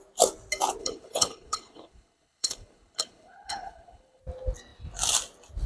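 Close-up eating sounds: biting and chewing mouthfuls of fried noodles, wet mouth noises coming in irregular bursts with a quiet gap midway.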